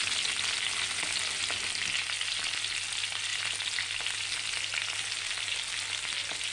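Spice-coated brinjal pieces, just added to hot oil in a frying pan, sizzling steadily with many small crackles and a few sharper pops.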